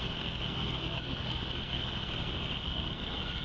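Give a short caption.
Fire truck's diesel engine running steadily at the fire scene, a constant low drone with a steady hiss above it.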